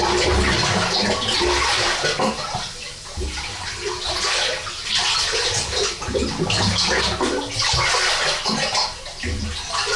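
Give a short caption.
Sea water surging in and out of a small rock cave at the water's edge, the sea's tidal 'breathing'.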